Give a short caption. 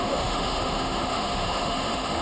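Wind buffeting the microphone of a camera on a moving road bike, over steady tyre and road noise.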